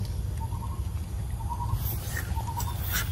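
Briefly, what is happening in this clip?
Outdoor ambience.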